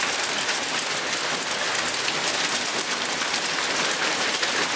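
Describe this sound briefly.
Heavy rain with small hail falling in a steady downpour: a dense, even hiss peppered with many fine ticks of impacts.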